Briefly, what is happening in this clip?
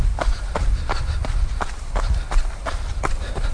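A runner's footsteps on a dirt forest trail, a quick, even beat of strides, over a low rumble of noise.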